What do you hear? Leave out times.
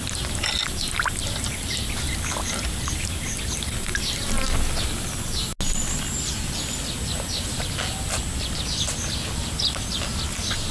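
Outdoor ambience: a steady low rumble in the background, with birds chirping now and then in short, high, falling calls.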